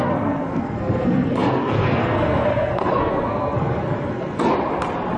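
Tennis ball struck by rackets in a rally, five sharp knocks about a second and a half apart, the last two close together as a hit and a bounce, over the hiss of an indoor hall.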